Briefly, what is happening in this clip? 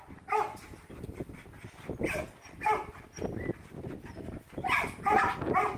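Two young dogs, a black Lab-pit mix and a tan cattle-dog-type mix, play-fighting with short yips and barks in quick runs, with scuffling between them.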